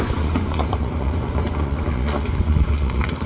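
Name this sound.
car engine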